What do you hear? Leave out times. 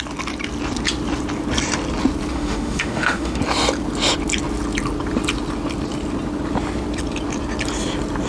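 Close-up eating sounds: crisp bites into young green mango and steady chewing.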